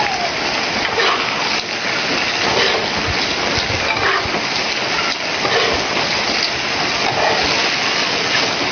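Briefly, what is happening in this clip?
Steady hiss of heavy rain.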